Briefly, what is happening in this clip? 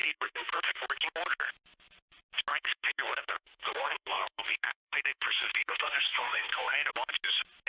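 Speech only: NOAA Weather Radio's automated voice reading the weekly warning-alarm test announcement, heard through a thin-sounding radio feed that is cut off above about 4 kHz.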